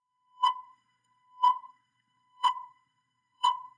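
Film-leader countdown beeps: four short, high beeps, one each second, each cutting off quickly.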